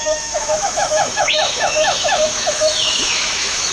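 Tropical jungle ambience: a steady high insect drone under an animal call repeated in short quick notes, several a second, that stop shortly before the end, with a few higher calls breaking in.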